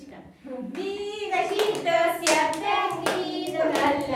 Chimborazo, Équateur - A la escuela
Children sing in a nursery school campaign.